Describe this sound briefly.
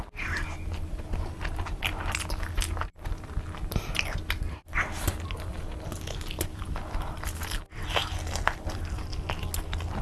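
Close-miked biting and chewing of spicy fried chicken lollipops in sauce, with many short crackles and clicks.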